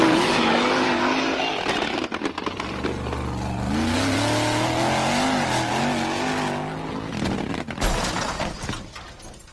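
Electric motor and gear drive of a radio-controlled toy jeep whining, its pitch rising and falling with the throttle as it climbs loose gravel, with a single thump about eight seconds in.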